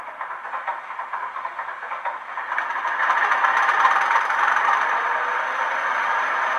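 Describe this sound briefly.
Sound decoder in a Hornby Class 31 model locomotive, playing Legomanbiffo's Class 31 diesel engine sound through a small bass-enhanced speaker.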